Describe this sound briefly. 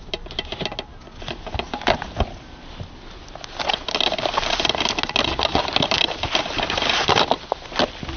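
Light rustling and clicks of a hand moving about under a car seat.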